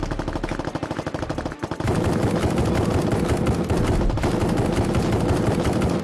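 Rapid automatic gunfire in one long continuous burst. It gets louder about one and a half seconds in and eases back near the end.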